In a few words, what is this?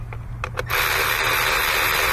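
cordless ratchet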